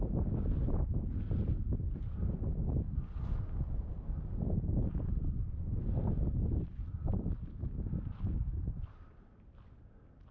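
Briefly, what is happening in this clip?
Footsteps of a person walking over woodland ground, with irregular crunches and snaps.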